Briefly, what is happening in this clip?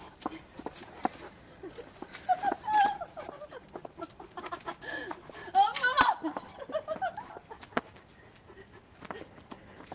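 Large dogs panting and moving about close by as they jump up on a person, with many short clicks and knocks and brief bits of a woman's voice.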